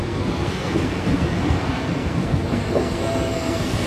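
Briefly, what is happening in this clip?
Swiss SBB passenger coaches rolling past on the platform track, their wheels clicking over the rail joints with brief, faint squeals over a steady rumble.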